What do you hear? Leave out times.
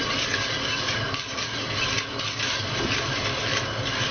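Coffee beans being stirred in a clay pot as they roast: a steady, dense rattle and scrape of beans tumbling against the pot.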